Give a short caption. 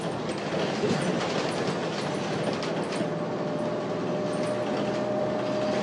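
Articulated bus heard from inside the cabin while moving: steady engine, drivetrain and road noise.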